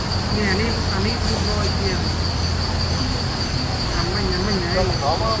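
Insects in the trees keeping up a steady, shrill, high-pitched trill, with faint wavering voice-like sounds underneath.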